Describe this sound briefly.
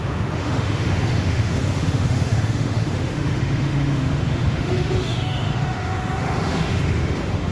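Steady city road traffic: motorcycles and cars running past in a continuous low rumble.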